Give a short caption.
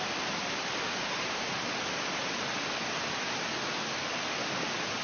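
Steady rushing noise of running river water.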